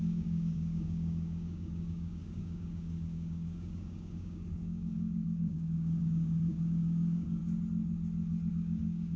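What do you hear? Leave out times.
Honda J-series V6 engine idling steadily at about 800 rpm, a constant low hum and rumble. It is running on its welded and epoxied cracked aluminum block, which is holding without leaking.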